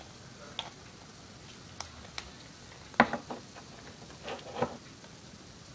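A few scattered light clicks and taps of handling in a small room, the loudest a sharp tap a little past halfway, with a short cluster of softer ones near the end.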